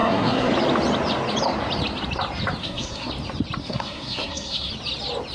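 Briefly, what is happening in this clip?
Newly hatched chicks peeping over and over in high short calls, with a mother hen giving a few low clucks.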